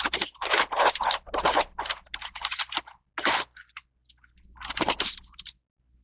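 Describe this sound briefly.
Clear plastic packaging crinkling and crackling in irregular bursts as a cellophane sleeve is unwrapped and rigid clear blister trays are pulled apart and handled.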